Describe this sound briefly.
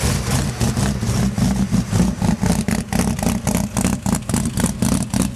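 A 1970 Ford Galaxie's 460 cubic-inch big-block V8 running just after a cold start in deep frost.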